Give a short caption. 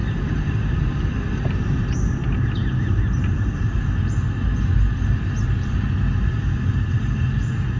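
Car cabin noise while driving: a steady low rumble of road and engine.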